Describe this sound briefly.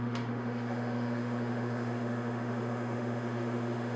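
Metal lathe running steadily, its motor and gearing making a constant hum.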